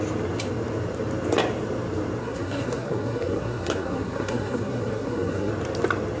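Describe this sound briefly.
Scattered light clicks and taps.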